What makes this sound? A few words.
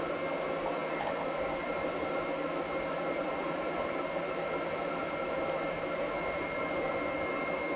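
electric motor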